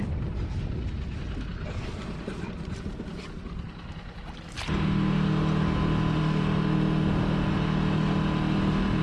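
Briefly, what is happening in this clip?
A 4 hp Mercury four-stroke single-cylinder outboard motor running steadily under way, pushing a small dinghy.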